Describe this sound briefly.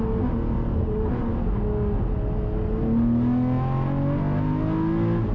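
Nissan S30 Fairlady Z's tuned 3.1-litre L28 straight-six with Solex carburettors at racing speed, heard through an onboard camera microphone. The revs climb and fall back again and again, with sudden drops in pitch at gear changes.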